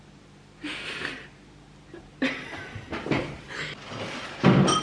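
Dinner-table clatter: short scraping and rustling handling sounds, then a ringing clink of cutlery or a serving utensil against a ceramic plate or dish near the end.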